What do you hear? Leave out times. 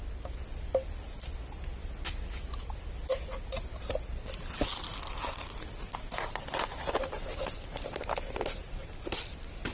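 Machete chopping at bamboo.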